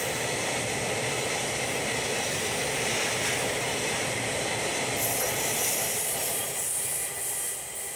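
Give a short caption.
Level-crossing warning bell ringing while a freight train of tank wagons hauled by an EH200 electric locomotive approaches and passes, its wheels clattering over the rails.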